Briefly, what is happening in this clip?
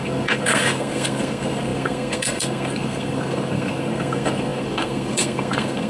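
Kitchen knife cutting yellow potatoes on a cutting board, with scattered sharp knocks of the blade on the board and the clatter of cut pieces set into the oven tray.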